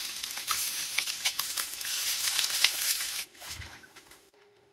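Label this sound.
frying eggs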